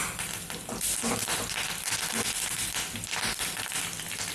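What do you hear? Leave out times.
Curry leaves, mustard seeds and dried red chillies sizzling and crackling in hot coconut oil, stirred in a small pan with a wooden spatula: a tempering (tadka) for the curry.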